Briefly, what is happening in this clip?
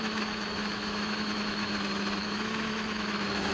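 Electric motor and propeller of an RC FPV model aircraft, heard close from its onboard camera.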